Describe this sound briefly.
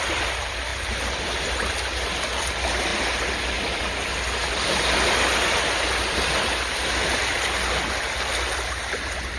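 Steady rushing water noise, like surf or flowing water, swelling and easing a little, over a low steady hum.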